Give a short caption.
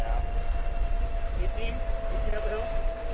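Wind buffeting the microphone of a moving ride camera, over a steady high whine from an electric scooter's motor at full throttle.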